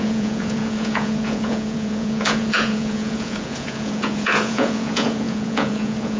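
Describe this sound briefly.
Cross-point screwdriver turning metal cam lock fasteners inside a flat-pack hutch.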